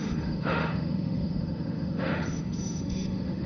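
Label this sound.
breathing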